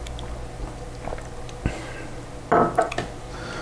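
A person sipping a drink: quiet swallowing and wet mouth sounds, with a short louder gulp or lip sound a little under three seconds in.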